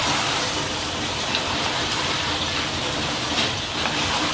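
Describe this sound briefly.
Thick chicken and potato curry simmering in a pan as it is stirred: a steady bubbling hiss with a few faint spatula clicks against the pan.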